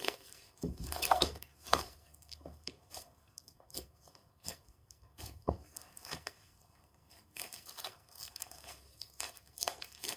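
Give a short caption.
Slime mixed with crushed eyeshadow being worked by hand, giving irregular sticky crackles and pops, some louder than others.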